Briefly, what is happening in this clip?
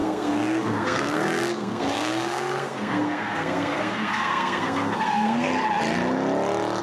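Car doing donuts with its tyres screeching on the pavement and its engine revving up and down over and over.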